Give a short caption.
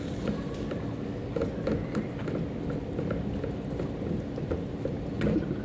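A plastic PVC pipe union being unscrewed and pulled apart by hand, giving scattered clicks and knocks of plastic.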